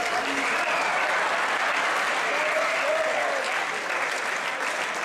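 Audience applauding, a dense steady clatter of clapping that eases off slightly near the end.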